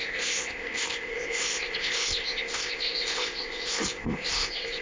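Grass broom sweeping a concrete floor: a steady rhythm of dry swishes, about two and a half strokes a second.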